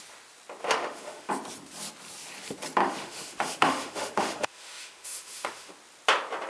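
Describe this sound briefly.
Hand screwdriver backing out the screws along the bottom edge of a gas dryer's front panel: irregular scraping and clicking as the bit turns and grinds in the sheet-metal screws.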